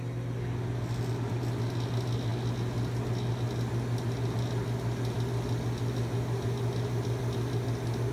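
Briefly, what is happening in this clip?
Steady low electrical hum of aquarium equipment, a mains-powered pump.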